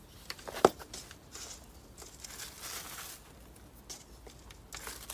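Hands moving soil around seed potatoes in a basket lined with a black plastic bag: soft rustling of earth and crinkling of the plastic, with a sharp tap about a second in.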